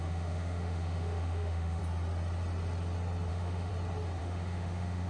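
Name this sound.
bulldozer engine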